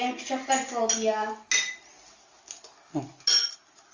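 Metal spoons clinking and scraping against glass and ceramic bowls while stirring slime mixed with styrofoam beads, with a few sharp clinks, the loudest about three and a half seconds in.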